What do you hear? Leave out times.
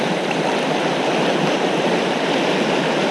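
Fast river water rushing over a rocky riffle: a steady, even rush of whitewater.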